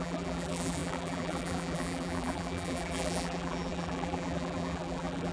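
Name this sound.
train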